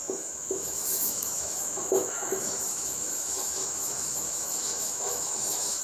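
Soft taps and scrapes of a marker writing on a whiteboard, the clearest about a second and one and a half seconds in, over a cricket trilling steadily in the background.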